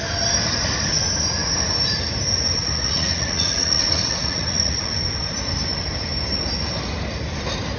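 Norfolk Southern rail train's flatcars, loaded with long track rail, rolling past, with a steady rumble of wheels on the rails. A steady high wheel squeal starts about half a second in and fades out near the end.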